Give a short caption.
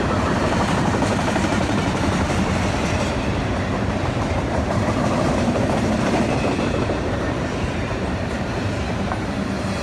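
Union Pacific double-stack intermodal freight cars rolling past close by, a steady rumble of wheels on rail with faint clicking over the joints.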